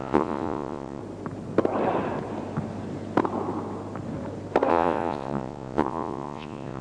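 Tennis rally: a racket strikes the ball sharply about every second and a half, each hit echoing in an indoor arena over a steady hum of crowd and hall.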